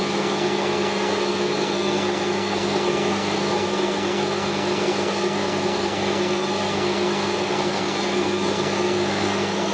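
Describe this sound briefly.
Metal lathe running steadily while the round-stock plate is turned down in diameter.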